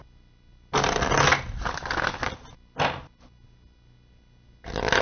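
A deck of oracle cards being shuffled by hand, in four rustling bursts: a short one, a longer one of about a second and a half, then two brief ones.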